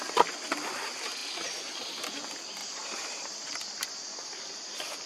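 Steady high-pitched insect chorus of forest insects, with a few short clicks and rustles over it, the loudest about half a second in.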